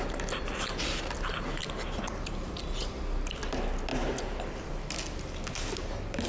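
Eating straight off plastic plates without hands: chewing, with irregular sharp clicks and scrapes of the plates knocking and shifting on the tabletop as faces push into them. A louder noise comes near the end.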